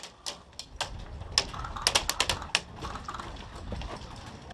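Scattered sharp airsoft shots and clicks at an uneven pace: a few close together near the middle and a stronger snap near the end, over a low rustle of movement.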